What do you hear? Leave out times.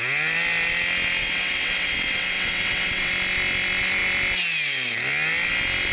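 Maruyama 20 cc two-stroke brush cutter engine revved up to full throttle and held there.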